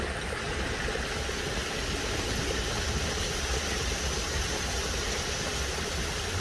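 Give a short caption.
Steady rush and trickle of a small stone-lined creek cascading over rock ledges into a pond, with a low rumble underneath.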